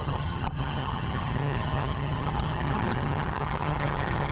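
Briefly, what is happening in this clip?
Fire hose spraying water into a burning corrugated-iron house.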